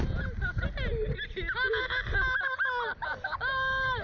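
Two boys laughing and shrieking in high, wavering cries while flung about on a slingshot thrill ride, with a rush of wind on the microphone right at the start.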